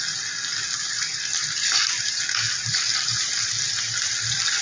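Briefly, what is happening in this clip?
Hot oil sizzling steadily in a cooking pot with fried onions and spices.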